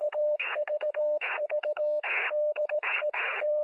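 Morse code: a steady beeping tone keyed on and off in short dots and longer dashes, heard through a radio receiver, with static hiss rising in each gap between the beeps.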